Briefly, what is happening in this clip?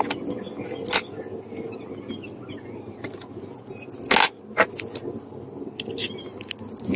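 Workbench handling sounds of a metal spatula working glue paste in a plastic tray and onto a knife's steel tang.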